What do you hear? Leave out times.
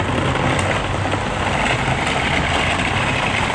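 Steady road-traffic noise with a low engine hum underneath.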